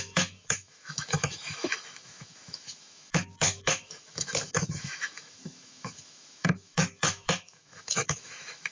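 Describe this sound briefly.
Small hammer tapping a nail through the thin aluminium wall of a soda-can bottom, punching the ring of jet holes in a homemade alcohol stove. The taps come in quick bursts of three to five.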